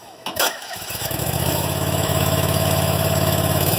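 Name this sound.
lawn mower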